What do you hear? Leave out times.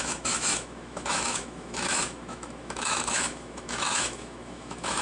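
Sandpaper rubbed by hand over a small wooden dollhouse part in short back-and-forth strokes.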